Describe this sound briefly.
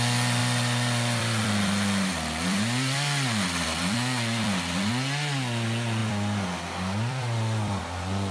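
Stihl MS880 chainsaw, a large two-stroke saw, running while cutting slabs from a big willow log. The engine pitch repeatedly dips and recovers as the bar works in the cut.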